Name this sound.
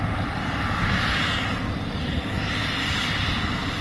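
machinery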